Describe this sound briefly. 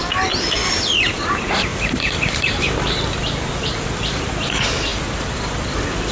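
Birds chirping in the background.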